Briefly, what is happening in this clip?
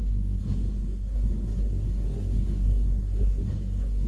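Steady low hum of room tone, with a few faint soft ticks.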